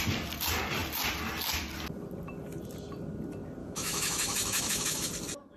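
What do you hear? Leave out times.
Dishing up food into a ceramic bowl.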